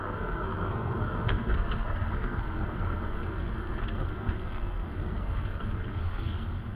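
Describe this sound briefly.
Car engine and road noise heard from inside the cabin while driving, a steady low rumble.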